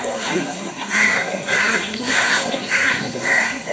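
A crow cawing repeatedly, about six caws at roughly two a second, starting about a second in.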